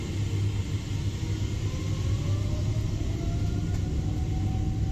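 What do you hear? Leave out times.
Boeing 777-300ER's GE90 turbofan engine heard from inside the cabin.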